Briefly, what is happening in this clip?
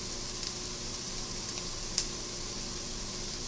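TVP crumbles frying nearly dry in a stainless steel skillet: a steady sizzle with scattered small crackles. The shift from sizzling to crackling is the sign that the water has boiled off and the TVP is browning, done or nearly done.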